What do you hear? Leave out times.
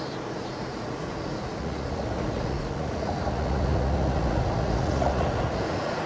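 KiHa 85 series diesel multiple unit approaching from far down the line.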